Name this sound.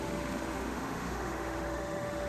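engine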